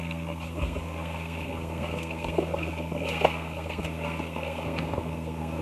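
A steady low hum, with faint water sloshing and small splashes from the pool.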